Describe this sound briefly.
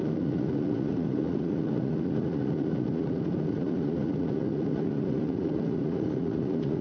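Steady cabin roar of a Boeing 737-700 in flight, heard inside the cabin by the wing: the drone of its CFM56-7B turbofan engines mixed with airflow noise, with a few steady humming tones running through it.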